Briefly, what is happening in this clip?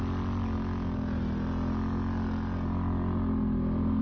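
ATV engine running with a steady low rumble.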